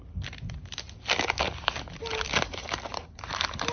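Wax paper wrapper of a 1989 Topps trading card pack being torn open and crinkled, starting about half a second in and continuing as dense, irregular crackling.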